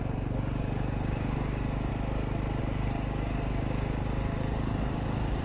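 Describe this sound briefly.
Motorcycle engine running as the bike rides along.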